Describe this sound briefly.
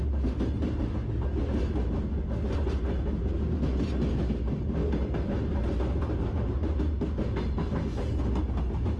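Freight train rolling along, heard from the open end platform of a covered hopper car: a loud, steady rumble of steel wheels on rail, with continual sharp clatter and rattling from the car's running gear and couplings.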